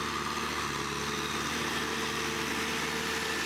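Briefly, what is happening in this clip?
Kubota tractor's diesel engine running steadily as it drags a harrow through a flooded rice paddy, a constant droning hum.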